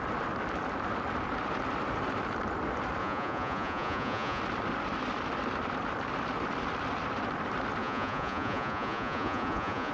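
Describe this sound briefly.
DN ice boat sailing at speed: its steel runners hiss across the ice with a steady hum, and wind rushes past the microphone, all loud and unbroken.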